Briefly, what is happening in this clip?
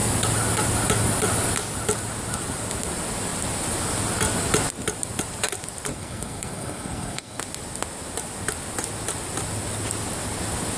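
Wood campfire crackling, with sharp, irregular snaps and pops over a steady high hiss.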